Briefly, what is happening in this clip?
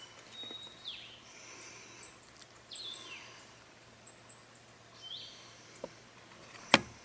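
Songbirds calling: several high whistled notes and quick falling calls, over a faint steady low hum.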